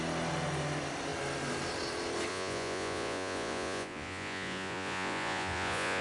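Citroën Méhari's air-cooled flat-twin engine running steadily as the car drives along. The sound changes abruptly about four seconds in.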